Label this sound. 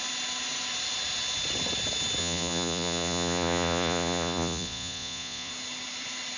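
CNC spindle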